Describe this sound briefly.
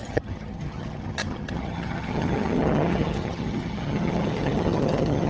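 Mountain bike rolling fast down a dirt trail: wind buffeting the action-camera microphone over the rumble of tyres on dirt.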